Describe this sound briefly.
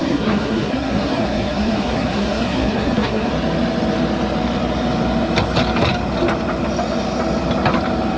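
JCB 3DX backhoe loader's diesel engine running steadily under load while the backhoe digs a trench, with several sharp clanks from the bucket and arm along the way.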